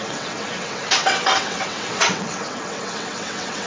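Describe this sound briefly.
Dishes and cutlery clattering.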